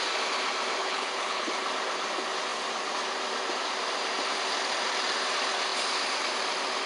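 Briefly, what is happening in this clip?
Chiltern Railways diesel multiple unit running under power as it pulls out of the station, with a steady engine drone and fixed whining tones.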